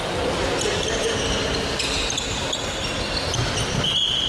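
Handballs bouncing on a wooden sports-hall floor in irregular thuds, with short squeaks of players' shoes and a longer high squeal near the end.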